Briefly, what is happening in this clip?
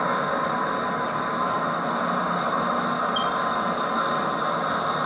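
HO-scale model freight train rolling past on its track: a steady rolling rumble of wheels and motor, heard under the hiss of an old VHS tape recording.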